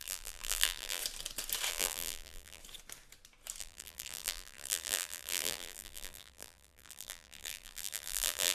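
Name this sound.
foil wrapper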